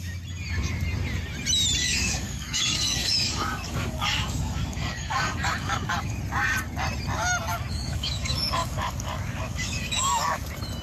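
A flock of gulls and domestic geese calling together: many short, overlapping squawks and honks that keep going without a break. A single sharp knock sounds just after the start.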